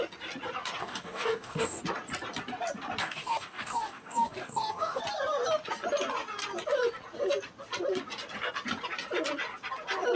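Standard poodles play-fighting, panting and making short whimpering sounds, among scattered small clicks.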